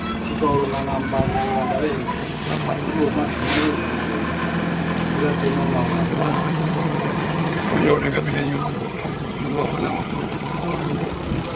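Indistinct voices of people talking in the background, with a low steady hum underneath that is loudest around the middle.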